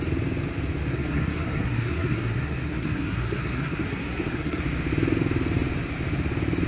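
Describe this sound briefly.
ATV engine running under varying throttle while the quad drives through a flooded tunnel, with water splashing and clattering.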